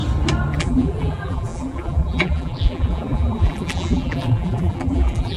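Scattered light metallic clicks and taps of pliers working parts into a skid steer's hydraulic joystick base, over a steady low rumble.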